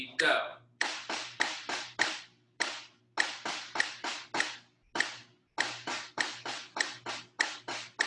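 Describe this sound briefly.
Snare drum played with sticks: a steady run of sharp strokes in sixteenth- and eighth-note rhythms, grouped into short phrases with brief gaps, working through a check pattern alternating with written rhythm lines.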